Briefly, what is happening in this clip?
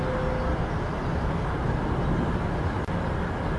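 Outdoor ambience.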